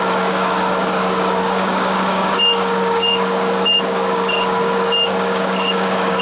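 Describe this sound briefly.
Kubota ARN460 rice combine harvesting, its engine and threshing machinery running in a loud, steady drone heard from inside the cab.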